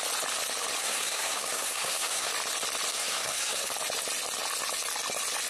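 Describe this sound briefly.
Small river fish deep-frying in hot oil in a metal pot.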